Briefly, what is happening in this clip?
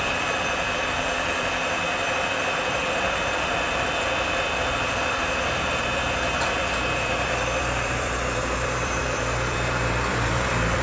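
Electric mixer-grinder motor running continuously at speed, giving a steady rushing noise with a high whine.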